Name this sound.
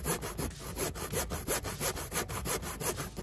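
scraping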